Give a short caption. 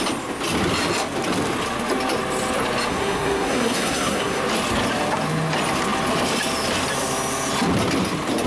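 Heil Rapid Rail automated side-loader garbage truck on a Crane Carrier LET2 chassis working a curbside pickup: its engine running under load while the truck stops and moves along. High squeals from its brakes as it comes to a stop. The brakes are squeaky.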